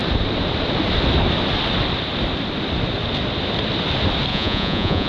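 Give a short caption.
Whitewater rapids on a rocky river rushing steadily.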